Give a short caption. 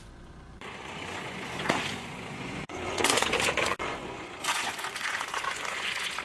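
A car tyre rolling slowly over hard candy and sweets and crushing them.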